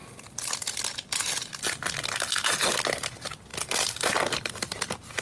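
A foil Topps Chrome trading card pack being torn open by hand: a run of crinkling and tearing with irregular crackles, the loudest rips near the middle and about two thirds of the way through.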